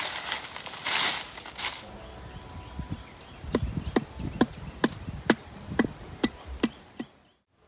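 A meat cleaver chopping at the end of a bamboo pole: about nine sharp knocks, roughly two a second. Before them, rustling in the undergrowth.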